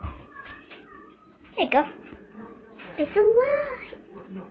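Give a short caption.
A child's indistinct voice in a small room, mixed with rustling and knocks from a handheld toy camera being moved and swung on its string.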